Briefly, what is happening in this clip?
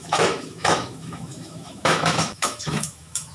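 Mustard-seed tempering (kadugu thalippu) frying in hot oil in a small pan, with irregular sharp pops and crackles as the seeds burst, a sign the oil is hot enough and the tempering is nearly done.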